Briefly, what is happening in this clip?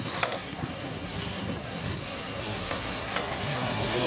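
Skid-steer loader's engine running as the machine works, its note shifting a few times, with scattered clanks.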